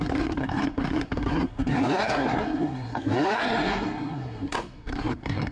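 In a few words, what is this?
car engine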